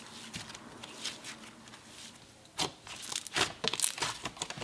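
Hands kneading and squeezing a fluffy cloud cream slime, giving soft, irregular crackling and small pops, with louder crackles about three seconds in and near the end.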